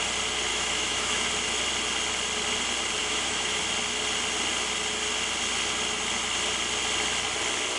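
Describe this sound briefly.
Belt-driven spindle of a CNC-converted benchtop mill running at high speed while an end mill takes a finishing pass along an aluminium part: a steady whine over the cutting noise.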